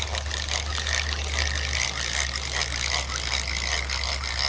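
Spinning reel being cranked to retrieve line, a steady whir of its gears, with a faint steady high tone behind it.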